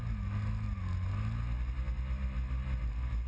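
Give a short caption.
Kawasaki Teryx side-by-side's V-twin engine running under way, its revs rising and falling over and over with the throttle as it drives across the sand.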